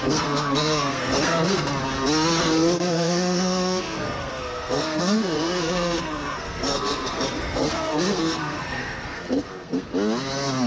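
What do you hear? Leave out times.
Yamaha YZ125 two-stroke dirt bike engine revving hard and backing off again and again as it is ridden around a motocross track, its pitch climbing and dropping.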